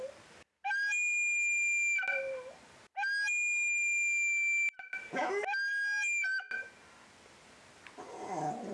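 Small dog howling. A rising howl comes near the middle, and about eight seconds in a long howl dips, then rises to a held note. Before it, three stretches of steady high tones start and stop abruptly.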